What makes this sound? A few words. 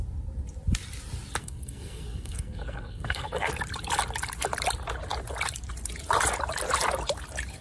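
water splashing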